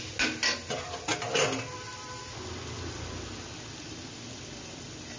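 A slotted metal spatula scraping and clacking against a metal kadai as a thick onion-tomato masala is stirred, for about two seconds; then the strokes stop and a steady, quieter sizzle of the masala frying in oil is left.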